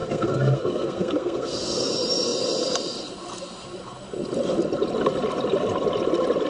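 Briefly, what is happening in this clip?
Scuba diver breathing through a regulator underwater: a short hiss on each inhale.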